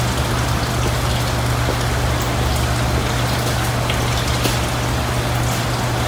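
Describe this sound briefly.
Steady trickling of running water over a constant low hum, typical of a greenhouse hydroponic system's circulating pump and water flow.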